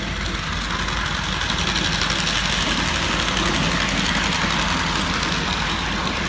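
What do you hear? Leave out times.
LBSC 3½-inch gauge Britannia live-steam model locomotive and riding truck running past on a raised track, with steam exhaust and wheels on rail.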